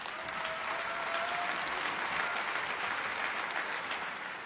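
Audience applauding in a large theatre hall, swelling in the first half second and dying away near the end.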